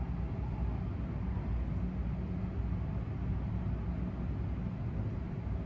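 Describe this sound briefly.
JR West 223 series 2500 electric train running at speed, heard from inside the leading car: a steady, heavy rumble of wheels on rail and underfloor running gear.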